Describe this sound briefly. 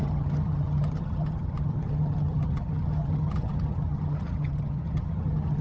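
Steady low rumble of road and engine noise from a car being driven, unchanging throughout.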